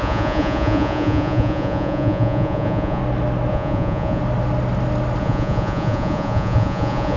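Diesel engines of a concrete pump and a ready-mix truck running steadily while stiff shotcrete slides down the truck's chute into the pump hopper. A steady tone in the engine noise drops out about halfway through.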